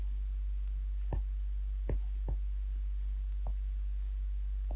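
Steady low electrical hum with a few faint, scattered clicks of a stylus tapping on a drawing tablet as digits are handwritten.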